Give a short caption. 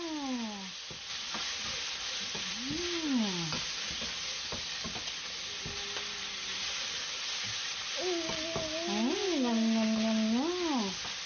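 Sliced onion and carrot sizzling in hot oil in a wok, stirred with a wooden spoon that clicks and scrapes against the pan. Now and then a voice makes short rising-and-falling calls.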